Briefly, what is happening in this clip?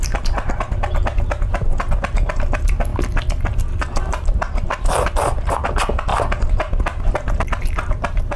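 Close-miked mukbang eating sounds: rapid, wet crunching and chewing of chili-oil-dressed cabbage and enoki mushrooms.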